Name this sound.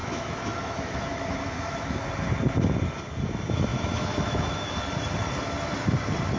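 train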